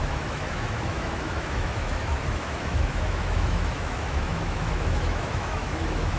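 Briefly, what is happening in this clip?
Heavy rain hissing steadily, with irregular low rumbling gusts of wind on the phone's microphone.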